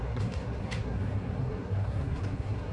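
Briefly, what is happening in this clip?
Metal kitchen tongs clicking and tapping against cooked crab shells and a plate as the crab pieces are picked up and moved, a dozen or so scattered sharp clicks over a steady low hum.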